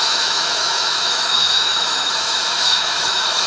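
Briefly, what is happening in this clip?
Air-acetylene brazing torch burning steadily on a copper pipe joint.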